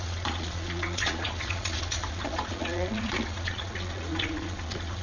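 Hot oil sizzling with irregular sharp pops and crackles as eggs and chilli spice paste stir-fry in a wok and an egg fries in a second pan.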